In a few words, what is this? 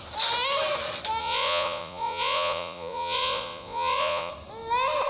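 baby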